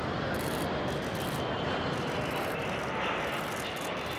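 Jet noise from the Embraer E195-E2's two Pratt & Whitney PW1900G geared turbofans as the airliner flies past overhead: a steady, loud rumble that eases slightly toward the end.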